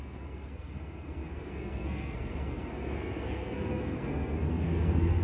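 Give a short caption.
New York City subway train on the elevated BMT Jamaica Line.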